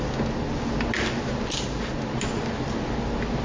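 A few sharp little clicks of a small flat screwdriver working plastic cable connectors on a laptop motherboard as the cables are pried out. The sharpest click comes about a second in.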